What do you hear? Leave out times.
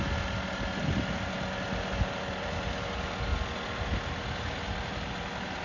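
John Deere 6130R tractor's four-cylinder diesel engine idling steadily, with irregular low thumps over it.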